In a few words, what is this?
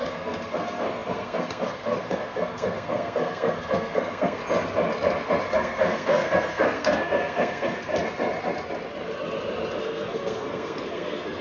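toy train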